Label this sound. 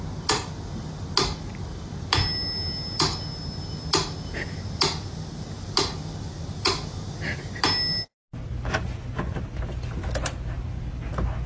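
metronome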